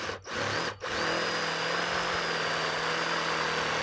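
Electric drill boring through a metal bracket: two short bursts, then a steady run from about a second in, with a high motor whine over the cutting noise.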